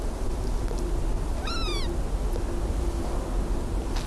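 A single short animal call, about half a second long, falling in pitch about two seconds in, over a faint steady background hum with a few soft clicks.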